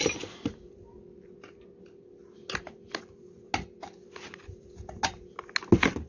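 Scattered light clicks and taps of hands handling a chainsaw's plastic housing, a metal pick and a cord, with a short scraping sweep at the very start and a quicker run of clicks near the end.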